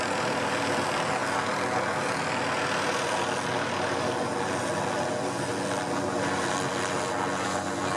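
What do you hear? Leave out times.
Helicopter hovering overhead, its rotor and engine giving a steady drone whose tone shifts slowly now and then as it holds position over the line.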